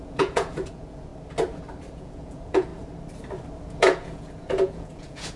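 Kitchenware being handled on a counter: about seven light, irregularly spaced clicks and knocks, the loudest about three and a half seconds in.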